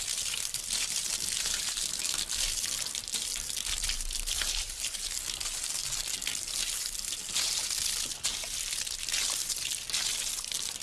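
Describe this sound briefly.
Soapy water swishing and splashing in a small basin as a doll is washed, over a steady hiss full of small crackles.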